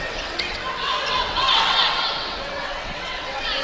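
Volleyball rally heard faintly on the court: the ball being struck, with short high squeaks of players' shoes on the hardwood floor over a low arena crowd.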